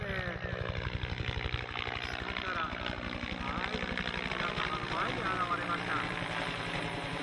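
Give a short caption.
UH-1J helicopter flying by.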